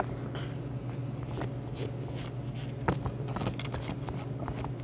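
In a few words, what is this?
clicks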